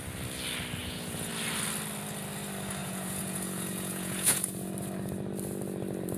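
Backpack brush cutter's small petrol engine dropping from cutting speed and settling into a steady idle. One sharp click sounds about halfway through.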